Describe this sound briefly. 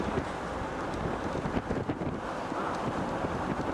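Steady road and wind noise heard from inside a moving vehicle, with wind rushing over the microphone.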